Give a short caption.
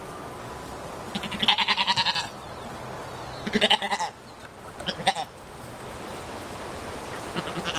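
Goats bleating several times.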